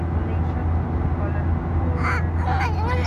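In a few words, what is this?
airplane cabin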